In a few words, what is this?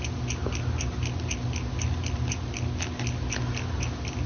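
watch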